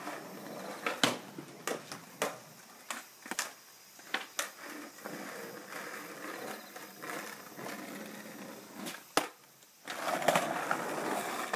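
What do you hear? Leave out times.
Skateboard wheels rolling over rough concrete, with many sharp clacks of the board hitting the ground as tricks are tried.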